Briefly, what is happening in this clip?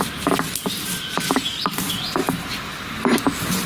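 Stone roller rolled over a granite grinding slab, crushing whole fennel seeds and spices with irregular sharp knocks and crunches.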